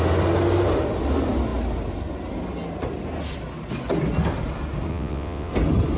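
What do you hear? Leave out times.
Mack LEU garbage truck with a Curotto-Can automated cart arm at work: its diesel engine running.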